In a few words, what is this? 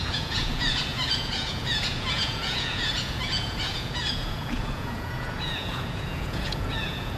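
animal calls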